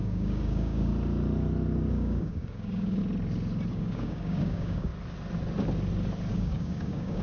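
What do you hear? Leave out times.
Golf cart's small engine running under load, its pitch rising and falling with the throttle as the cart drives over rough leaf-covered ground, with frequent knocks and rattles from the bumps.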